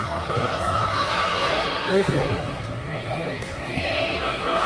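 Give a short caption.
Players and spectators shouting in a reverberant gym during a volleyball rally, with the thud of ball hits and bounces.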